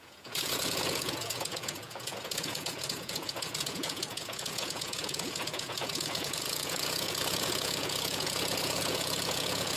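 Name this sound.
aircraft engine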